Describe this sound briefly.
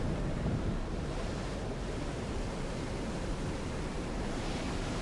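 Rushing whitewater pouring through a stone-walled channel, a steady roar, with wind buffeting the microphone.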